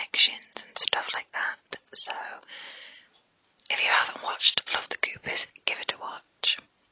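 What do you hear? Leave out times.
A woman whispering close into a small clip-on microphone, with short pauses and small sharp clicks between words.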